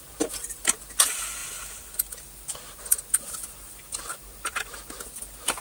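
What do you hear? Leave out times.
Scattered clicks and light metallic clinks of a steel circlip and washers being worked onto the wheel axle of a Gtech AirRam cordless vacuum sweeper.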